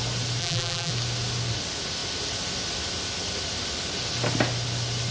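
Ground meat frying in a large aluminium wok, a steady sizzling hiss. A low hum drops out about one and a half seconds in and comes back near the end, where a few light clicks are heard.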